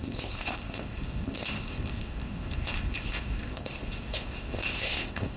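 A Cavalier King Charles spaniel gnawing and crunching a microwaved, puffed hard-cheese dog chew. Irregular crackly crunches, with a sharp crack about one and a half seconds in and several more near the end.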